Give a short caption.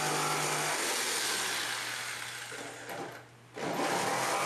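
Corded jigsaw cutting into the top of a painted speaker cabinet, trimming a handle cutout a little wider. The saw runs in four bursts.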